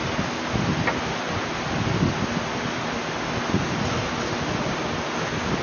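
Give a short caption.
Steady hiss of room noise in a large church.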